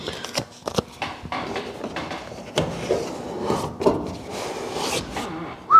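Hands handling and rubbing the cardboard grille mock-up and its tape against the bare sheet-metal front end: rustling and rubbing strokes with many small clicks and taps, and a short falling squeak about five and a half seconds in.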